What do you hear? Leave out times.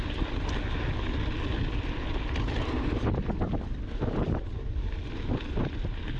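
Mountain bike rattling over a rough trail, with many short knocks from bumps and wind noise on the mounted camera's microphone.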